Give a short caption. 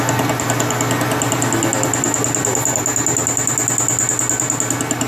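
Atlas metal lathe switched on after a couple of clicks.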